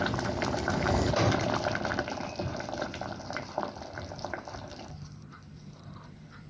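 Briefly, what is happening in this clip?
Red lentil and quinoa soup bubbling steadily at a simmer in a metal pot, with about five sharp knocks of a wooden spoon against the pot.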